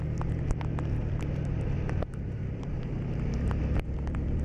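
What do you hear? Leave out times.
Bus engine droning steadily under way, heard from inside the vehicle, with many small sharp clicks and rattles all through.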